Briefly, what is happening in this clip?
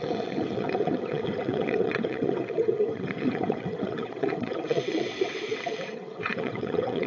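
Scuba regulator breathing heard underwater.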